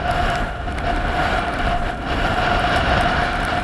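Strong blizzard wind blowing and buffeting the microphone, with a steady thin whistling tone running through it.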